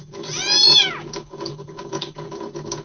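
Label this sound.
kitten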